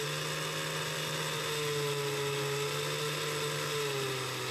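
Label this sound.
cordless drill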